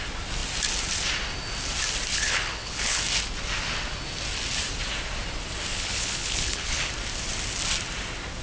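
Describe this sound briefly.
Dry, gritty crushed sand-cement scooped up by hand and poured back onto a heap of the same grit.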